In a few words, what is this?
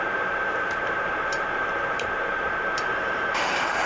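frying egg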